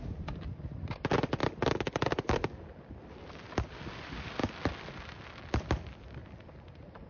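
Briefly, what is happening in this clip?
Fireworks going off in a steady barrage: many sharp bangs, some in quick clusters, over swelling stretches of crackling.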